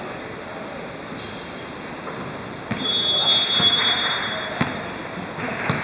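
A basketball being dribbled on a hardwood gym floor, with bounces about once a second through the second half, and sneakers squeaking on the court, all echoing in a large hall.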